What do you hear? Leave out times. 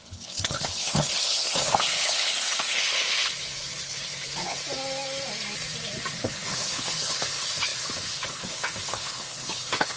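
Sliced onions and garlic sizzling in hot oil in a steel pot, stirred with a wooden spoon that scrapes and knocks against the pot.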